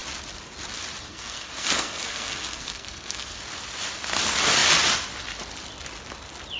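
Crinkling rustle of a thin SOL emergency blanket being unfolded and shaken out, swelling briefly about two seconds in and loudest at about four and a half to five seconds in.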